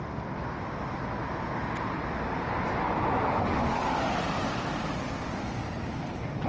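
A car driving past on a city street: tyre and engine noise that swells to a peak about three to four seconds in and then fades, over steady traffic noise.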